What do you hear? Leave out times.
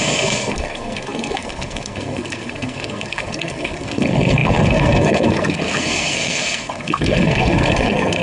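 Scuba diver breathing through a regulator underwater: a short hiss as each breath is drawn.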